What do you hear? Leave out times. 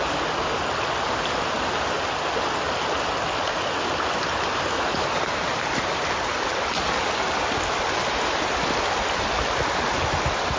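Shallow river water running over a bed of rounded cobbles, a steady, gentle rippling babble.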